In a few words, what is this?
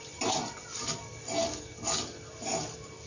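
spatula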